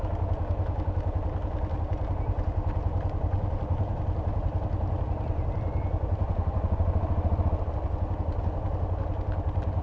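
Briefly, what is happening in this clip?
Motorcycle engine running steadily, a low pulsing rumble that holds much the same level throughout.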